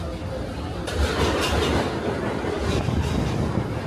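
Tokyo Metro Marunouchi Line subway train running along an underground platform. The rumble of the train and the clatter of its wheels on the rails swell from about a second in and carry on with repeated clacks.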